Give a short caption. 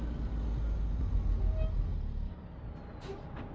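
Heavy truck's diesel engine running under load, heard from on the truck, its pitch falling and climbing again through gear changes.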